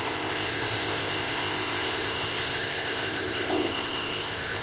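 Antique Bosch espresso machine running as it brews, a steady electric hum with a constant hiss while coffee streams from its two spouts into a cup.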